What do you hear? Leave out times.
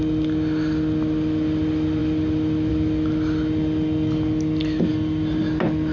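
Steady electrical hum made of several even tones.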